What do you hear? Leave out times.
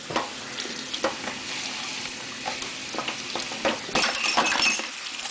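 Water from a commercial-style spring kitchen faucet running steadily into a metal colander as vegetables are rinsed, with scattered clinks and knocks against the metal.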